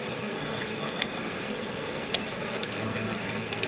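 Chicken curry simmering in a kadai: a steady low bubbling with scattered small pops, as a ladle scoops through the sauce to lift out tomato skins.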